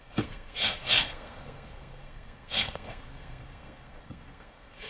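A man's short, sharp puffs of breath through the nose, four in all, with a light click just before the first.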